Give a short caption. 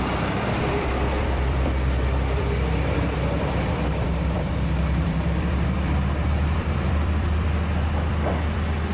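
KTR700 series diesel railcar's engine running hard as it pulls away from the platform, a loud steady low drone.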